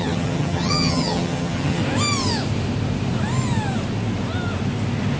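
Newborn kittens mewing: about five short, high-pitched mews, each rising then falling in pitch, roughly one a second, over a low steady hum.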